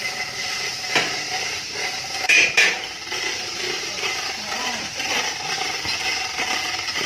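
Steady background hiss with a few sharp clicks: a light one about a second in, then two loud ones in quick succession about two and a half seconds in.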